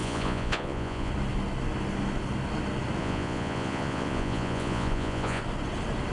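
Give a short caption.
Shantui Matador ME210LC-1 crawler excavator's diesel engine running steadily under working load as the boom and bucket dig soil out of a pit.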